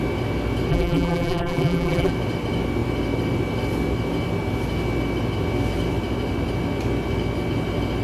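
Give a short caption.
Steady low mechanical hum with a constant high-pitched tone running through it.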